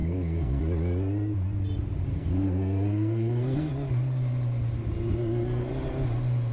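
Kawasaki motorcycle engine, heard from the rider's seat, accelerating and easing off several times as the bike threads through slow traffic, its pitch climbing and dropping, then holding a steady cruise near the end.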